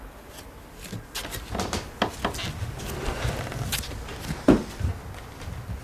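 Bare feet stepping on wooden floorboards: a run of soft, uneven footfalls and small knocks, with one sharper thump about four and a half seconds in.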